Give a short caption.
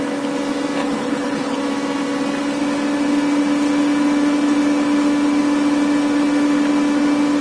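Steady electrical hum: one constant low tone with fainter overtones over light hiss.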